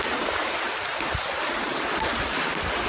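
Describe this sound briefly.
Sea waves washing on the beach shore.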